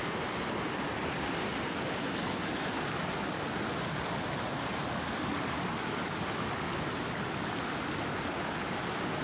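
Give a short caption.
Waterfall cascading over rock ledges close by: a steady, even rush of water.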